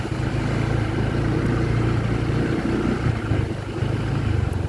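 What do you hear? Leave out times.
Motorcycle engine running as it is ridden along a road, its note rising and easing with the throttle.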